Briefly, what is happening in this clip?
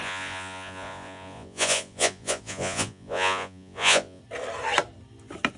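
Hands handling 3D-printed plastic drawer parts.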